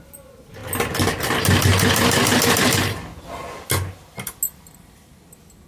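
Sewing machine stitching a straight seam through cotton and lace: it runs for about two seconds with a fast, even ticking of stitches, then stops. A sharp click and a few small knocks follow.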